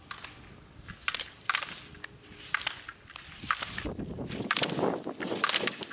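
Slalom skis scraping and carving on hard snow, growing louder as the skier nears in the last two seconds, with several sharp clacks from slalom gate poles being struck.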